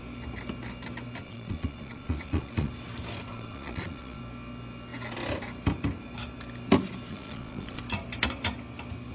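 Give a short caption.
Irregular metal clicks, taps and scrapes of an adjustable wrench working on the flare-nut fitting of a filter drier and of copper refrigerant tubing being handled, over a steady low hum.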